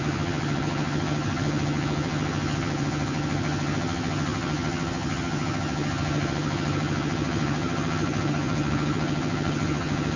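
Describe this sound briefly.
Large band sawmill running with its blade ripping lengthwise through a teak log: a steady, loud mix of motor hum and saw noise.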